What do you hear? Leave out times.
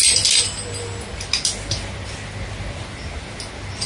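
Pizza-cutter wheel rolling through a sheet of dough on a plastic tablecloth.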